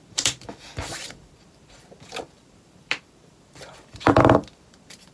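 Knuckles cracking: a quick run of several loud pops about four and a half seconds in, after a few fainter clicks.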